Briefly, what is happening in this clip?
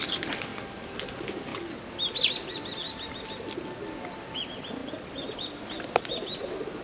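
Feral pigeons cooing steadily in a low, wavering chorus, with scattered runs of short, high chirps from small birds and a few sharp claps.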